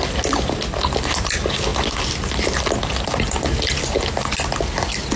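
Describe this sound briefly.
Close-up chewing and biting of fresh strawberries: irregular wet mouth clicks and soft crunches throughout.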